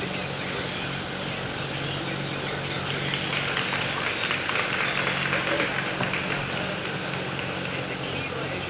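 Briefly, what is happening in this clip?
Indoor arena ambience.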